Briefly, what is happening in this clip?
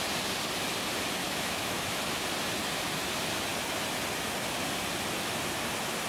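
Wide waterfall pouring heavily over a rock ledge into a river: a steady, loud rush of falling water.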